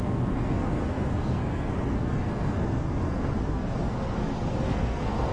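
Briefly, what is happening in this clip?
City bus on the move: steady engine and tyre noise on the road.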